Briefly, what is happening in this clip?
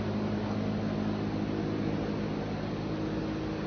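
Steady mechanical hum of building ventilation or air-handling fans, an even drone with a low steady tone and a light hiss.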